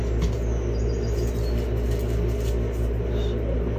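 Steady low hum with faint room noise, and a few faint high chirps about a second in.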